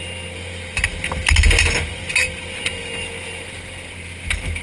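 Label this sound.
hydraulic breaker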